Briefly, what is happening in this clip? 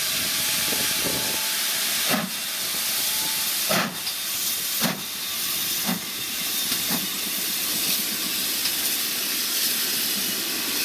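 Great Western steam locomotive moving off with a steady hiss of steam from its open cylinder drain cocks.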